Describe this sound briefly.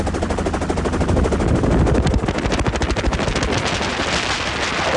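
Helicopter in flight with a rapid rotor chop and heavy wind rushing over the microphone of a phone held out of the window.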